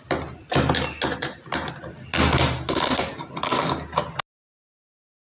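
Plastic bulb holder being handled and fitted by hand: a run of sharp plastic clicks and knocks, loudest about two and a half seconds in. The sound cuts off suddenly after about four and a half seconds, leaving dead silence.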